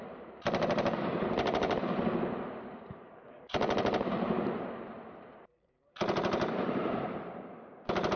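M249 light machine gun firing five short bursts of about half a dozen rounds each, a few seconds apart. Each burst trails off in a long fading echo across the range.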